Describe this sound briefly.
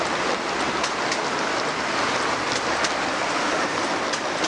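Busy city street traffic: buses and cars passing over tram tracks and a tram running on its rails, a steady loud rumble with many short clicks and rattles.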